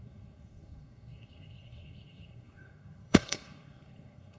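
Single shot from a Diana Outlaw .22-calibre PCP air rifle: one sharp report a little over three seconds in, with a weaker crack a fraction of a second after it.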